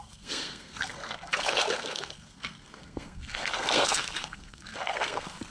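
A hooked pike thrashing in shallow water as it is grabbed by hand, giving about four bursts of splashing roughly a second apart.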